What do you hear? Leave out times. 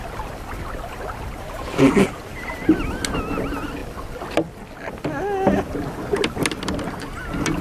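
Steady outdoor noise of moving water and wind around a small fishing boat, broken by scattered clicks and knocks.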